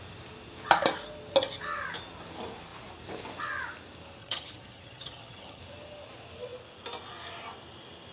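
Paneer cubes tipped from a plastic bowl into a metal pan of simmering gravy and stirred in, with several sharp knocks of bowl and spoon against the pan over the gravy's faint sizzle.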